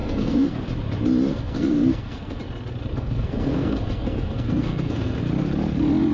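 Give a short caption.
Gas Gas EC 250 two-stroke enduro motorcycle engine running under the rider, its pitch rising and falling in short throttle bursts over rough rocky ground.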